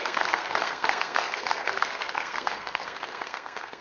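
Audience applauding, a dense patter of many hands clapping that slowly dies down.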